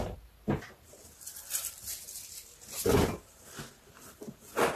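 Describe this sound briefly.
Cardboard boxes being handled and set down in a pickup bed.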